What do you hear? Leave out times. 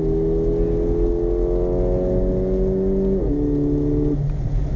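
Mercedes-AMG GLA 45's turbocharged 2.0-litre four-cylinder under hard acceleration with the sport exhaust open, heard from inside the cabin.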